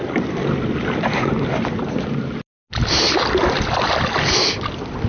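Water moving around a kayak's hull with a steady hiss. After a sudden break, louder splashing and rustling come in spurts as a hooked redfish pulls against the bent rod.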